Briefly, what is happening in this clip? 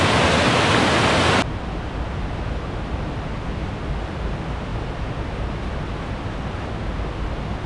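Waterfall rushing as a loud, even wash of noise.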